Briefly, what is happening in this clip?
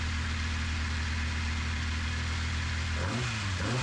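Freshly built Classic Mini 1330 A-series four-cylinder engine running with a rattle from the idler gears.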